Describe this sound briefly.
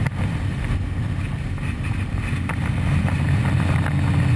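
Motorcycle engines running steadily at road speed, with wind rushing over the microphone.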